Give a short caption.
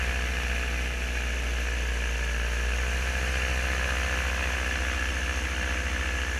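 Paramotor engine and propeller running steadily.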